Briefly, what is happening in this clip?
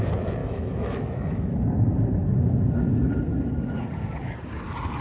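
Blue Angels F/A-18 fighter jets flying past overhead, their jet engines loud.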